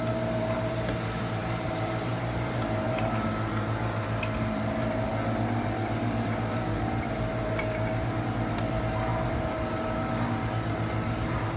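A steady low mechanical hum, like a motor running, with a few faint clicks.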